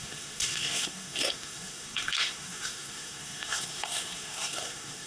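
Small plastic glitter bottle being handled and unscrewed, giving a series of sharp plastic clicks and crackles, the loudest about two and a half seconds in. Near the end a wooden applicator stick scrapes out of the bottle's threaded neck.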